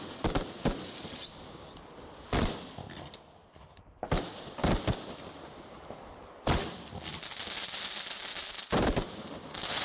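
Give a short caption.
Consumer firework battery (cake) firing.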